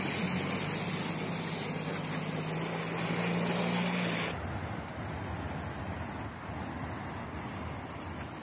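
A Suzuki Grand Vitara's 2.4-litre four-cylinder engine runs under load, its pitch rising slightly as the SUV climbs. The sound cuts off abruptly a little under four and a half seconds in. What follows is a quieter, noisier stretch with four short, sharp, loud sounds, fading out near the end.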